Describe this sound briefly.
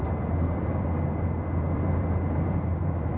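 Steady cabin drone of a Boeing 737-900ER airliner in flight: a constant rush of airflow with a deep engine hum and a faint thin whine.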